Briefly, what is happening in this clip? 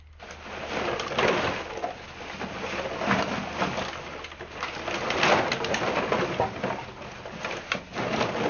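Empty plastic drink bottles clattering and crinkling as they are rummaged and pulled out of a large woven polypropylene sack, with the sack's fabric rustling.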